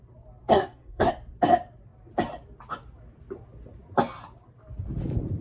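A woman retching and coughing hard during a purge brought on by a duck flower detox: six sharp heaves, then a longer, lower retch near the end.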